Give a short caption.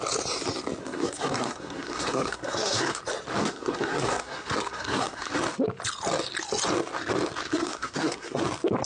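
Packed shaved ice being bitten and chewed close to a clip-on microphone.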